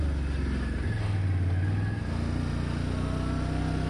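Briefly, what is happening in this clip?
ATV engine running steadily loud.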